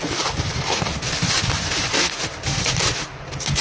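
Plastic bubble wrap crinkling and rustling as it is pulled open and peeled off a taped cardboard mailer, with irregular crackles.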